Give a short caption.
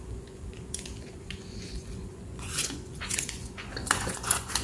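Mouth sounds of a person biting into and chewing a paper-wrapped chicken sandwich.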